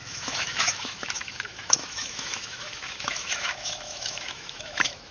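Raw carp pieces being rubbed with turmeric powder by hand in a steel bowl: wet squelching and irregular clicks, with a few sharper knocks as pieces strike the bowl. A faint drawn-out tone sounds in the background around the middle.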